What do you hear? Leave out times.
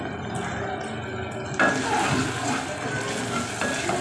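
Wooden spatula stirring tomatoes frying in a pressure cooker pot.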